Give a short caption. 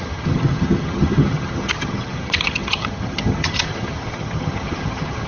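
Computer keyboard keys clicking.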